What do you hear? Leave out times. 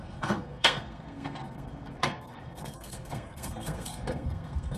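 Phillips screwdriver and screws clicking and scraping against the sheet-metal broiler inside an oven cavity while the broiler's mounting screws are taken out, in irregular clicks and knocks.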